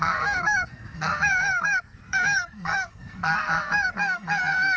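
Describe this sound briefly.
Snow goose call blown loud and fast.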